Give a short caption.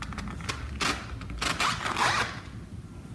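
Top assembly of a Maxon 5000 series safety shutoff valve being turned by hand on its valve body: light clicks and several short scraping rasps.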